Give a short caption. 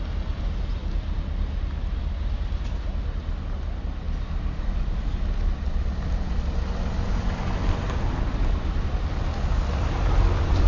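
Street traffic.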